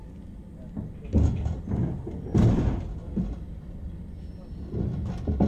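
Several loud bangs and thuds from railway cars during the wheel-change stop, over a steady low hum. The loudest bang comes a little under two and a half seconds in, and a cluster of smaller knocks follows near the end.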